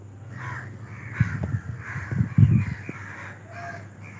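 Birds calling repeatedly in short harsh calls, with a couple of low knocks from the phone being handled, the louder one about two and a half seconds in.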